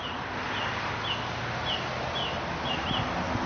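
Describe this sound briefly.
Outdoor garden ambience.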